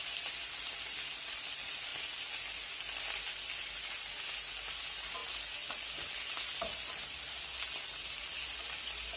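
Chopped onions and peppers sizzling steadily in hot oil in a steel pot while a wooden spoon stirs them, with a few faint clicks. The onions are being sweated until soft.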